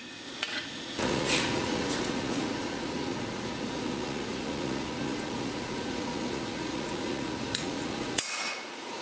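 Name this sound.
hammer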